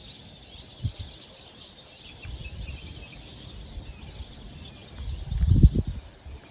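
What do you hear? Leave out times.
Many birds chirping and calling together over open pasture, with low rumbling surges on the microphone.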